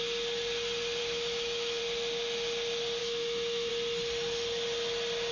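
Belt grinder running steadily: a constant hum with one unchanging tone over a steady hiss.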